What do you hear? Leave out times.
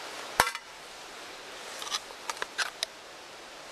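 Spoon clinking and scraping against an aluminium cooking pot while food is stirred and eaten.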